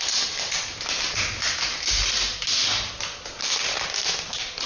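Plastic sweet packaging being handled and torn open, crinkling and rustling in repeated bursts with many small sharp clicks.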